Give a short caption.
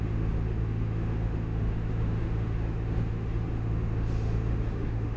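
BMW R1250RT's boxer twin engine running at a steady cruise, with its pitch holding even, under steady wind and road noise.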